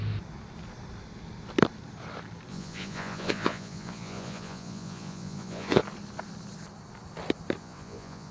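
Sharp pops of a baseball meeting a flat pancake training glove during ground-ball fielding drills, six in all, two of them in quick pairs, over a steady outdoor hiss.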